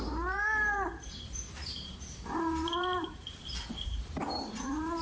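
A cat yowling three times, each drawn-out call rising then falling in pitch: the cries of an annoyed cat.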